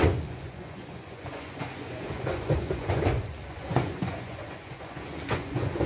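Cartons of cup drinking water being handled and set down during unloading from a truck: irregular knocks and thumps over a steady low rumble.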